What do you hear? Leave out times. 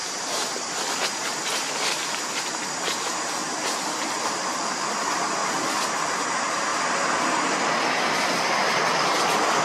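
A vehicle passing.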